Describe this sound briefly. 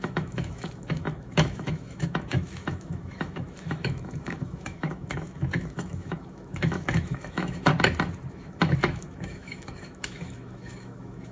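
Plastic chopsticks stirring thick flour batter in a glass mixing bowl.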